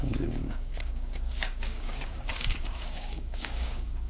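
Book pages being leafed through and paper rustling while the place in the text is looked for, in several short crisp rustles, with a brief low murmur of a voice near the start and a steady low hum underneath.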